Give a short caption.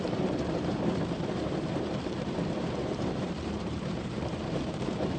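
Heavy rain falling on a car, a dense, steady spatter of drops that keeps up without a break.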